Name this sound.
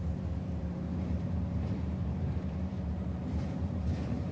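bus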